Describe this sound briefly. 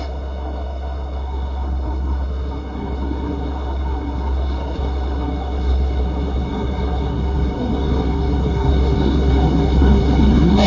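2M62 two-section diesel locomotive (2M62-1146) pulling a freight train away from the station under power, its two-stroke V12 diesels giving a heavy low drone that grows louder as it approaches.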